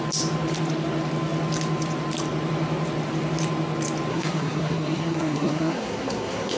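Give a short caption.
Wet squelching and small crackles as raw small fish are gutted and torn open by hand, over a steady low hum.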